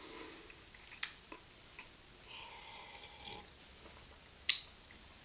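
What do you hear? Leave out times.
Drinking from a mug: a short sip-like sound.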